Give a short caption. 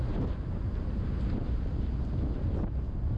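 Strong wind buffeting the microphone on the open deck of a moving tour boat, as a steady, heavy low rumble.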